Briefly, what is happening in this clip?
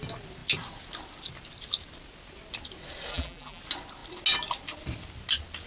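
A person chewing mouthfuls of rice and fish curry close to the microphone, with many irregular sharp clicks and smacks.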